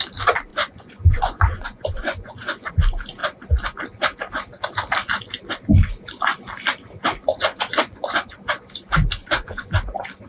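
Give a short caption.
Close-miked eating: chewing a handful of rice and curry, with wet mouth clicks and smacks in a quick, irregular patter.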